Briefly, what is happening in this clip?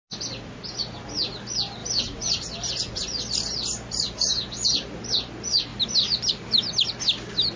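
A brood of young chicks peeping continuously.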